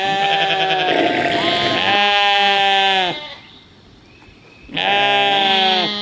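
Jacob sheep bleating: two long, loud calls, the first about three seconds long with a rough, broken middle, the second starting about five seconds in.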